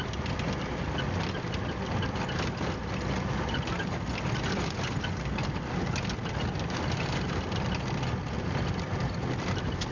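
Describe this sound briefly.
Car driving on a loose gravel road, heard from inside the cabin: a steady low rumble of tyres on gravel with frequent small clicks of stones striking the underbody.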